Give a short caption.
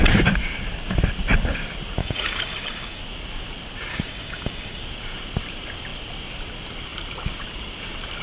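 Water sloshing and splashing around a swimmer and a hand-held camera at the surface.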